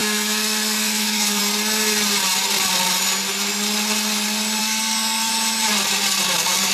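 Countertop blender motor running steadily, puréeing melon chunks with water and sugar. Its pitch sags slightly a couple of times as the load changes.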